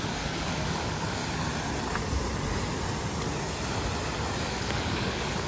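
Steady, even rushing of a waterfall, with two faint clicks.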